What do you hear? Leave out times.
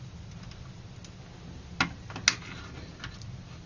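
A CR2032 coin cell being handled and pressed into its battery holder on a circuit board.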